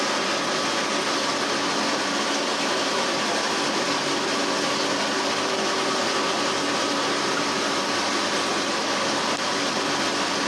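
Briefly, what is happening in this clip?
Steady whirring hum and hiss of marine aquarium pumps and filtration.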